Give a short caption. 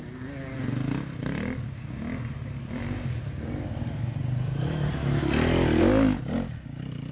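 Enduro dirt bikes revving in repeated surges, the engine pitch climbing and falling again, as they haul up a steep muddy climb, with scraping and clattering mixed in.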